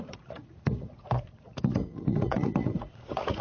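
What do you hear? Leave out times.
Irregular knocks and rustling noise on a small boat as a trotline with its sinker and foam float is handled and let down over the side to the bottom.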